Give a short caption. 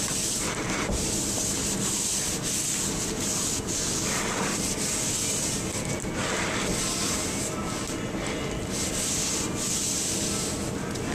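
A towel wiping a granite countertop: a run of irregular swishing rubbing strokes.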